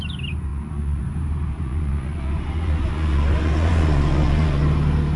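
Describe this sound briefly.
A motor vehicle passing.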